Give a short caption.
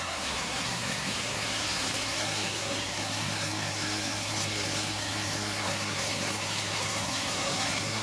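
Viking aircraft engine, a Honda-based four-cylinder, driving the pusher propeller of a gyroplane just after starting.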